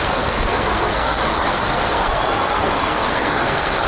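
Steady rush of flowing river water. Two brief knocks, about half a second in and a little after two seconds.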